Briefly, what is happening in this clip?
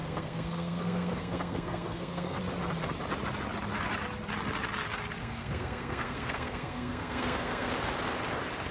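Jet ski engine running at speed, its note shifting up and down a little, with wind buffeting the microphone and water rushing past the hull.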